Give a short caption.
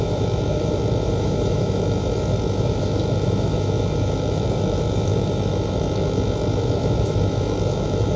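Steady low hum and rushing noise of running aquarium equipment.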